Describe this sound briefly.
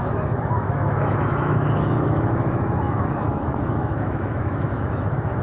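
Motorcycle engine running at low speed with a steady low hum, under road and traffic noise as the bike rolls along.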